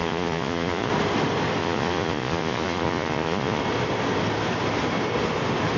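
Very strong wind buffeting the microphone on a moving motorcycle: a steady rush of noise with a faint steady hum beneath it.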